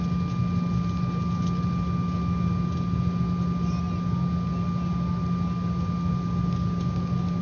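Airliner engines heard from inside the passenger cabin while the plane taxis: a steady low drone with a constant thin high whine over it.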